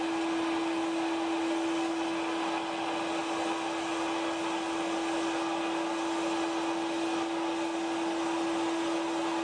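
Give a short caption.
1000 W Volta clean-air canister vacuum running with a Miele Electro Comfort power nozzle on carpet: a steady motor whine at one pitch over an even rush of air, unchanging throughout.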